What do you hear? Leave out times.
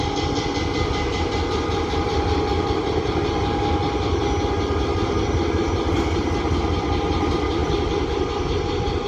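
EMD G26C diesel-electric locomotive running, its engine rumble carrying a steady whine.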